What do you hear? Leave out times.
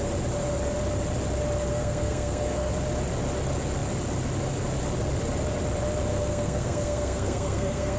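Jabiru LSA-55 light aircraft's engine and propeller running steadily in flight, heard inside the cockpit as a loud, constant drone with a slightly wavering mid-pitched tone over a low rumble and rushing air.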